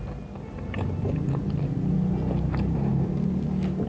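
Close-miked chewing of a mouthful of Burger King Whopper, with several sharp wet mouth clicks along the way.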